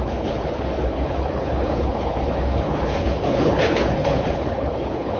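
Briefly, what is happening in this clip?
Passenger train running across a riveted steel girder rail bridge, heard from inside a coach: a steady rumble of wheels on the rails.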